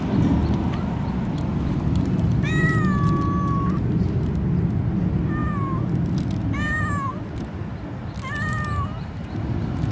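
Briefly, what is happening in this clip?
Calico stray cat meowing insistently.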